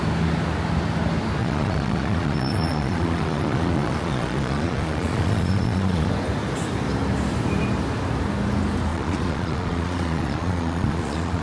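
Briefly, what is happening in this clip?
City road traffic with buses: a steady engine rumble.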